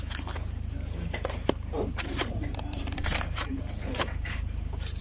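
Paper and card record sleeves rustling and flicking as 7-inch singles are flipped through one by one in a box, in irregular quick strokes, over a steady low hum.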